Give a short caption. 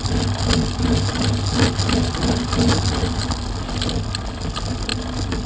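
A road bike climbing a coarse country lane, picked up by a camera mounted on the bike: a steady rumble and hum of tyres on the rough tarmac with many small rattles.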